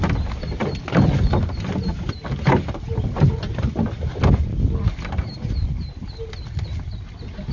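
Ducklings peeping in a run of short, high chirps, about three a second, over scattered knocks and rustling. One sharp knock about halfway through is the loudest sound.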